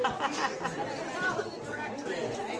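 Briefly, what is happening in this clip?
Many people talking at once: indistinct crowd chatter, with several voices overlapping.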